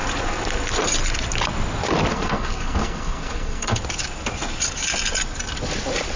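Road noise inside a moving Subaru Crosstrek: a steady low rumble with irregular light clicks and rattles throughout.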